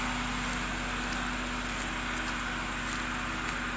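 Steady engine hum from construction machinery running at a constant pitch, with faint footsteps scuffing on the dirt road.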